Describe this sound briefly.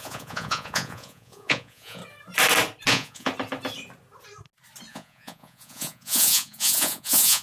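Boards and tools handled on a workbench, with a string of sharp knocks and clicks.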